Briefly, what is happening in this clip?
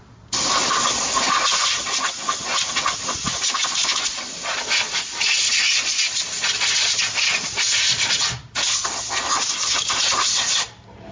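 Compressed-air blow gun blowing old brake dust out of a van's front disc brake caliper bracket.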